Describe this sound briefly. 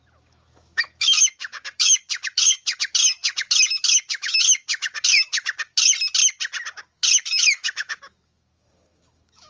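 Grey francolins (desi titar) calling.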